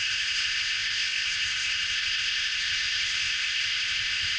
中路坑, 埔里鎮 Puli Township - In the bamboo forest
Cicada sounds, In the bamboo forest, Dogs barking
Zoom H2n MS+XY
Puli Township, 機車道, 16 May 2016, 17:43